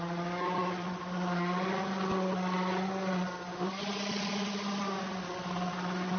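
Random orbital sander running steadily while sanding a pine board: a constant motor hum under a sanding hiss that swells and fades as the pad is moved over the wood.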